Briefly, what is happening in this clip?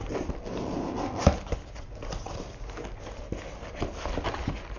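Cardboard shipping box being opened by hand: flaps and packing rustling and scraping.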